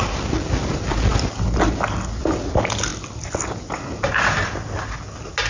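Close-miked chewing and biting of puri with spicy potato curry, a run of wet mouth smacks and soft crunches at irregular intervals.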